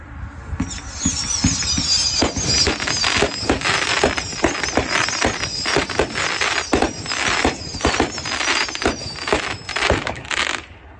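A 500-gram, 50-shot consumer firework cake firing: a rapid string of sharp bangs, about two or three a second, over a high whistling. It stops suddenly near the end, and just before the end a new high whistle starts.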